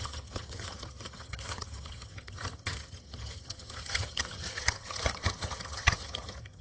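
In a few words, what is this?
package wrapping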